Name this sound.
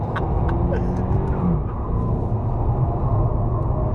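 car engine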